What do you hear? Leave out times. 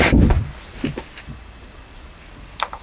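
Close-up rubbing and rustling of cloth on trousered legs.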